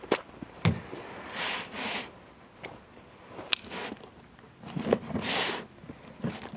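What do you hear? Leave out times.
Handling noises: a cardboard box of screws being picked up, knocked and opened on a plastic folding table, giving scattered clicks, knocks, scrapes and crinkling, with footsteps on gravel.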